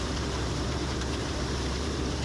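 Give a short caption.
Rice combine harvester running steadily while it cuts standing paddy, heard from the operator's seat: an even, low machine drone with a constant hum.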